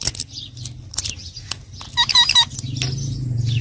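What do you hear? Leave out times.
Rose-ringed parakeet calling.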